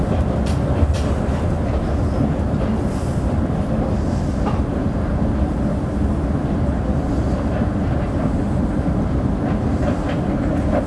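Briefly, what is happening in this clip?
Prague metro train running through a tunnel, heard from inside the car: a loud, steady rumble with scattered clicks from the wheels on the rails.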